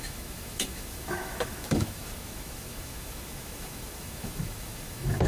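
Workbench handling noises: a few sharp clicks and knocks, the loudest about two seconds in and another just before the end, as alligator-clip test leads are handled and taken off the radio chassis.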